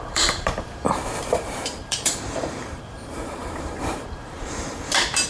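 Sharp metallic clicks and knocks from handling the motorcycle's newly fitted ape-hanger handlebars: several in quick succession about half a second in, then two more close together near the end.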